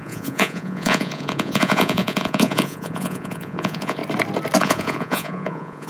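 A spoon stirring flour and water into a sourdough starter in a glass jar, clicking and scraping against the glass, with a fast run of clicks about one and a half seconds in and single sharper knocks between.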